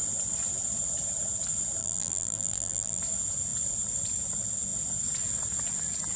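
Insect chorus: a steady, high-pitched buzz that does not change.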